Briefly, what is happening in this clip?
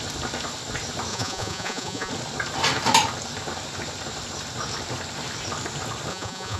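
Sugar syrup of an ekmek tatlısı (Turkish bread dessert) simmering in a wide aluminium tray on the stove, a low steady bubbling.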